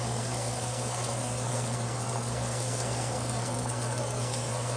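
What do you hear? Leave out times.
Steady sizzling of food sautéing in a stainless steel pot on an electric stove, over a constant low hum.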